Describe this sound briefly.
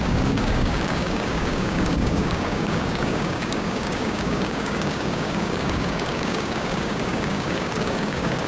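Steady rain falling, with scattered drop ticks.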